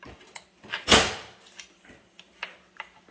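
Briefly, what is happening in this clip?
Handling noise as a cup pull is fitted to a cabinet drawer front, with screws pushed through from inside the drawer.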